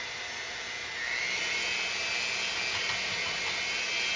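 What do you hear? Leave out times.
Electric hand mixer running steadily, its beaters churning thick cookie dough in a glass bowl.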